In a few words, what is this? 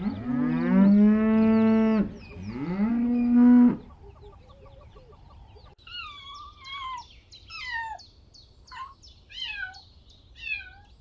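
farm animals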